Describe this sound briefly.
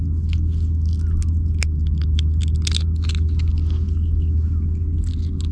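Swiss Army knife blade prying open a mussel shell: a run of small clicks, cracks and scrapes of shell on steel.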